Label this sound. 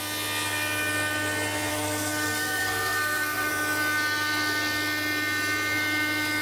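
electrical hum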